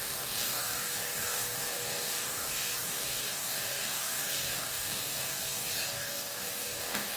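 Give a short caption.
Corded electric dog grooming clippers running with a steady hum as they shave a dog's curly coat short. A few short sharp clicks break in.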